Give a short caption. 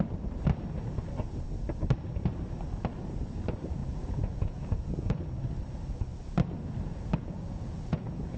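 Fireworks display: aerial shells bursting in a dense, irregular run of sharp bangs and crackles, one after another, over a steady low rumble.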